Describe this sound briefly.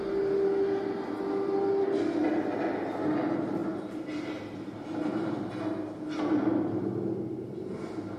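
Machinery sound from a documentary soundtrack played through a television speaker.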